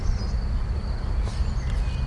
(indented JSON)
{
  "title": "Piramida, Maribor - solstice meadow",
  "date": "2013-06-21 05:08:00",
  "description": "early morning annual summer solstice variation of ”aleatory leaf novel”",
  "latitude": "46.57",
  "longitude": "15.65",
  "altitude": "385",
  "timezone": "Europe/Ljubljana"
}